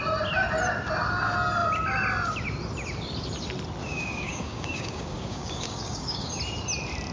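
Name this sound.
rooster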